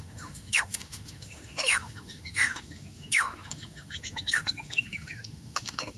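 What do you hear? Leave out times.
Grey francolin calling: runs of short, sharp notes that drop in pitch, repeated quickly, with fainter chirps in between.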